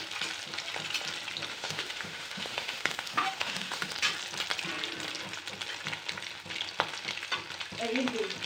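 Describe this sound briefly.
Rohu fish steaks frying in hot oil in a kadai: a steady sizzle full of small crackling pops.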